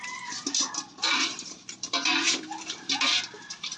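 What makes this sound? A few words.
chicken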